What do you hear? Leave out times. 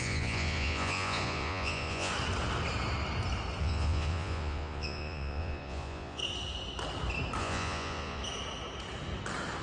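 Badminton rallies in a large hall: rackets striking shuttlecocks and shoes squeaking and thudding on the court mats, from several courts at once, with echo.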